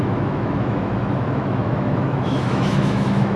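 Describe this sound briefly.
R142 subway train moving through the station: a steady rumble of wheels on rail with a low motor hum.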